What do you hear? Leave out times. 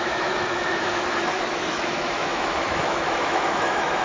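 Freightliner Class 66 diesel-electric locomotive, its EMD two-stroke V12 engine running, passing at speed at the head of a long train of hopper wagons.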